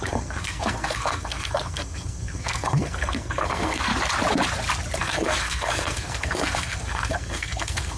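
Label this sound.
dog splashing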